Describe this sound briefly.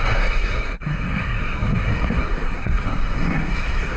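Wind on an action camera's microphone and a snowboard sliding and scraping over packed snow, a steady rushing noise.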